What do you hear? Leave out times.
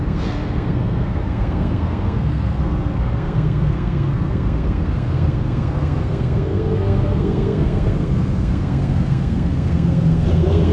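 Road traffic on a busy city street.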